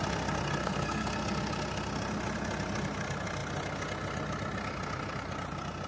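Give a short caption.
Diesel farm tractor pulling a tine cultivator through hard, dry ground.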